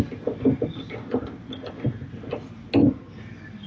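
Light, irregular metal ticking and clicking as an Allen socket is turned by hand, threading a bolt through a dipstick adapter into its backing plate on an oil pan. There is a louder click about three seconds in.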